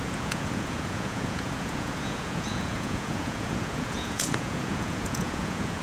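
Wood campfire burning in a metal fire ring: a steady hiss of flame with scattered small crackles, and one sharp pop from the burning wood about four seconds in.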